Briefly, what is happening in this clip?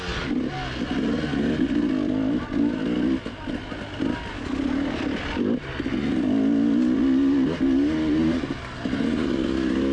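Trail motorcycle engine revving up and down over and over.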